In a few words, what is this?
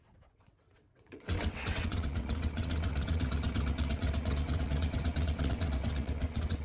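motorcycle engine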